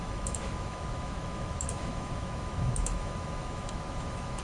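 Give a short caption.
Computer mouse clicking.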